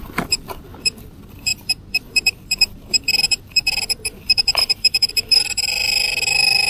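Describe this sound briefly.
Metal-detecting pinpointer beeping in rapid short high pulses.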